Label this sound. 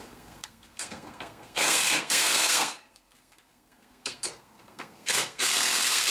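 power drill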